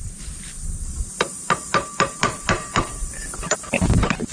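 Hammer tapping a steel socket that drives a new seal into the gland of a John Deere 148 loader's hydraulic lift cylinder. A quick run of about seven sharp taps, roughly four a second, then one more tap a moment later.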